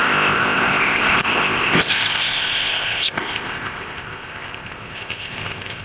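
Skis sliding fast over snow, a loud crackling hiss mixed with wind rushing over the microphone. Two sharp clicks come at about two and three seconds in, after which the hiss gradually eases as the skier slows.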